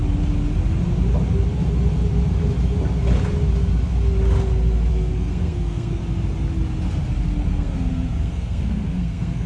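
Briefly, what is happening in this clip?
Wright StreetLite single-decker bus under way: a steady low rumble of engine and road, with a drivetrain whine that rises and falls in pitch several times as the bus speeds up and slows down.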